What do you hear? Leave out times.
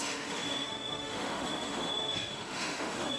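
Roll forming machine for photovoltaic support channels running: electric motor, gearboxes and forming rollers working a perforated steel strip, a steady mechanical din with a high thin squeal that comes and goes.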